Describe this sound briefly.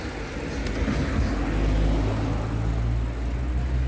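A car driving past on the street.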